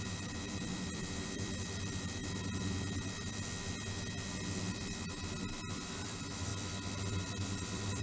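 Immersible ultrasonic transducer running in a resin tank: a steady hum and hiss with several constant high tones.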